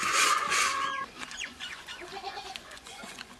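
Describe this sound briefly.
Domestic chickens clucking.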